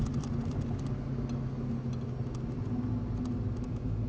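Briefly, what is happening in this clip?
Cabin sound of a Suzuki Forenza-type compact car on the move: the four-cylinder engine drones at a steady pitch over road and tyre noise.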